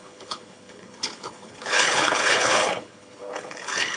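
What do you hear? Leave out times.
Model railway diesel locomotive running on the track.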